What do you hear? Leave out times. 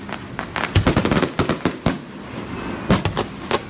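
Fireworks display.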